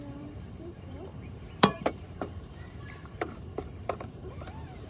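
Wooden spatula knocking and tapping against a camping frying pan while stirring eggs into vegetables: one sharp knock just under two seconds in, then several lighter taps.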